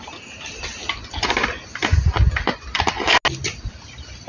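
Scattered light clicks and knocks of plastic bottles and caps being handled while two-stroke fuel mix for a brush cutter is prepared, with one sharp click about three seconds in.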